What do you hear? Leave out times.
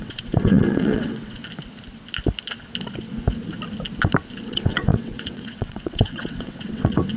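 Underwater water noise as a spearfisher swims: frequent small clicks and knocks, with several louder rushes of moving water.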